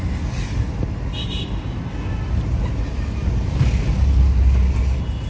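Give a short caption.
Road noise heard from inside a moving car: a steady low rumble of engine and tyres, with traffic around.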